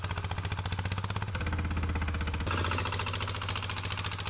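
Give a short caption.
Single-cylinder diesel engine of a two-wheel walking tractor running steadily with a fast, even firing beat while it pulls a loaded trailer.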